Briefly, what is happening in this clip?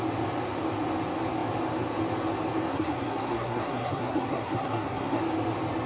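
Steady mechanical hum of a running fan, a low even drone with a faint tone in it.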